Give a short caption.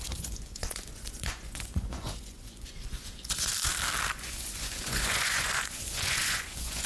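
Dry, crispy recycled soap shavings crushed, squeezed and sifted by hand: irregular crunching and crisp rustling, with a few sharper cracks.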